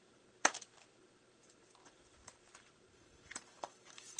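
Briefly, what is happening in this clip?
A few scattered sharp plastic clicks and taps from DVD set packaging and disc holders being handled, with quiet room tone between them.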